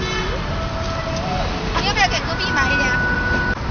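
Steady low rumble of street traffic. Faint distant voices and a few short held tones sit over it, with brief bending calls about two seconds in.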